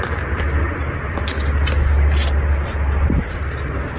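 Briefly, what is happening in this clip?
Glossy photocards being shuffled in the hands and laid down one at a time on a wooden floor: light taps, slides and rustles of card.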